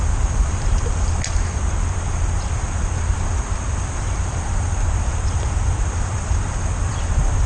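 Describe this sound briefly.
Steady low outdoor rumble on the microphone.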